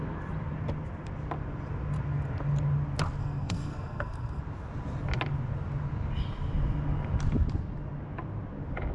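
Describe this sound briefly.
Outdoor city background noise: a steady low rumble with a few sharp clicks scattered through it.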